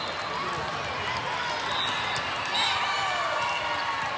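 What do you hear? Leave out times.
Indoor volleyball play: the ball being hit and bouncing on the court floor amid a constant din of players' and spectators' voices.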